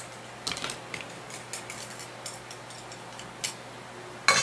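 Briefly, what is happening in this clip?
Wire whisk and metal spoon clicking and scraping against a ceramic bowl as a thick, sticky cream cheese mixture is mashed and stirred. Faint, irregular clicks.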